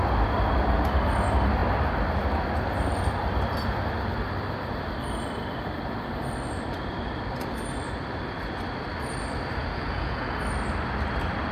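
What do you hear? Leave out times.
Outdoor night ambience: a steady rushing noise, strongest in the low end.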